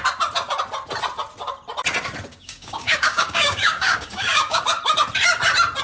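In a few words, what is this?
chicken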